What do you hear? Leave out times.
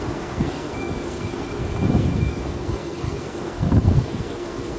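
Wind buffeting the microphone in irregular low gusts, over a steady background hum.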